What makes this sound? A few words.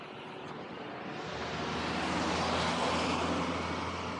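car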